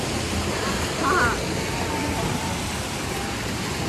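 Outdoor pool ambience: a steady hiss with the distant voices of people swimming, and one brief high-pitched voice call about a second in.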